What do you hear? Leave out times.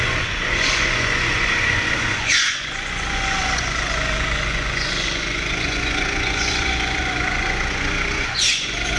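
Onboard sound of an indoor go-kart being driven around the track: the kart's motor runs continuously, its pitch rising and falling as it speeds up on the straights and slows for corners, over a steady low rumble.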